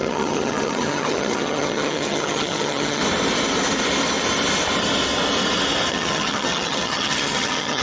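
Train running: a steady, unbroken rumble.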